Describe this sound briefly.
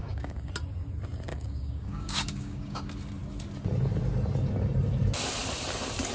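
Spiced masala sizzling in hot oil in a kadai as a spatula stirs it.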